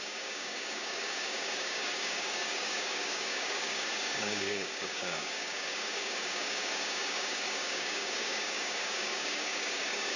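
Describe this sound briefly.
Steady whirring of fans running under heavy load: an electric fan heater blowing on its high setting together with the power inverter's cooling fan, as the inverter draws about 105 amps from a 12-volt LiFePO4 battery.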